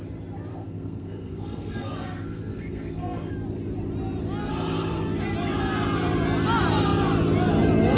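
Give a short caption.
Car engine idling steadily, slowly growing louder, with people chatting over it.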